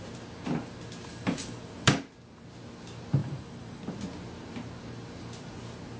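Hinged plastic lid of a pet food storage bin being pushed open and let fall shut by a scarlet macaw's beak: a series of hollow plastic clacks and knocks, the loudest a little over one and a half seconds in.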